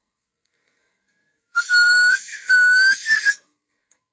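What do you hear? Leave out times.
Someone whistling close to the microphone.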